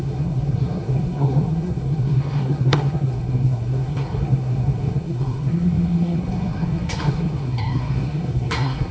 contact microphones on construction fence